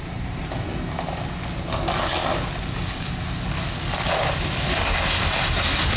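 GMC Sierra pickup truck running with a low, steady rumble as it moves across an icy, slushy driveway. Bursts of hissing come about two seconds in, again about four seconds in, and for most of the last second and a half.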